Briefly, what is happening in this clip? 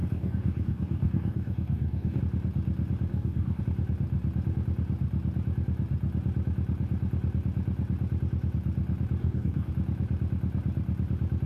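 2017 Kawasaki Vulcan S 650's parallel-twin engine breathing through a cheap $50 aftermarket exhaust, idling in neutral.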